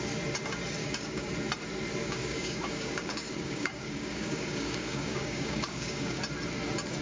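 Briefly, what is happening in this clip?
Egg fried rice sizzling on a flat steel teppanyaki griddle while metal spatulas scrape and clack against the plate, stir-frying and turning the rice. Frequent sharp clicks of the spatulas sound over a steady sizzle.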